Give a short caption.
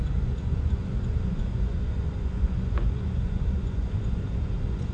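Boyar Schultz H612 Challenger manual surface grinder running steadily: a low rumble with a constant hum from its 1 hp three-phase spindle motor. The table is worked by hand, with a few faint clicks.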